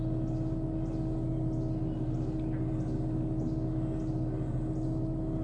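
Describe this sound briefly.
Truck engine idling: a steady hum with several held tones.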